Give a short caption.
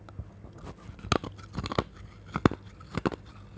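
Baked clay bowl (sakora) being bitten and chewed right at a close-held microphone: sharp cracking crunches of breaking terracotta.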